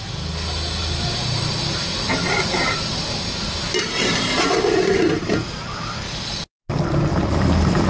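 Marinated chicken sizzling and bubbling in its juices in an aluminium pot over a medium flame, a steady hiss. A few sharp knocks and clatters come about three and a half to four and a half seconds in.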